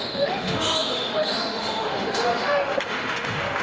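A basketball bouncing on a hardwood gym floor during play, several sharp bounces over a steady din of voices from players and spectators.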